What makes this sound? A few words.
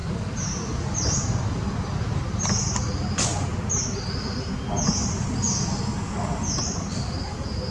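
animal chirp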